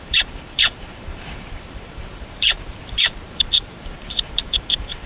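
Small wild songbird calling: two pairs of sharp, loud calls, then a quick run of shorter, softer notes.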